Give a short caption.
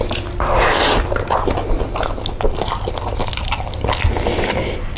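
Close-up eating sounds of a person biting and chewing bone-in mutton curry: a dense, irregular run of short wet clicks and bites.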